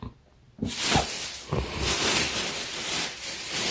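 Rustling, hissing handling noise of a phone being carried across a room, with a few faint knocks, starting about a second in after a moment of near silence.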